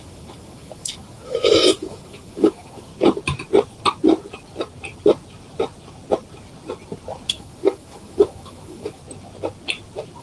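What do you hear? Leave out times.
Close-miked chewing of martabak and pickled cucumber.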